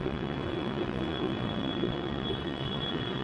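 Steady whirring background noise with a faint, steady high-pitched whine.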